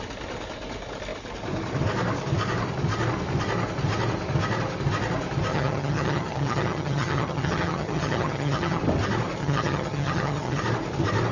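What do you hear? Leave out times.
Electric cigarette-filling machine running.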